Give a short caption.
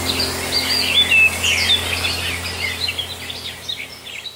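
Small birds chirping in quick, squiggly calls over a steady low hum.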